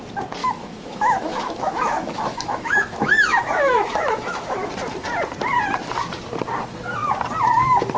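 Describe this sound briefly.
Three-week-old American Bulldog puppies whimpering and squealing: many short, high cries that bend up and down in pitch, overlapping.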